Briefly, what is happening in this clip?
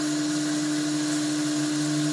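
Pasta frying in a pan on a gas burner, faintly sizzling under a steady hum.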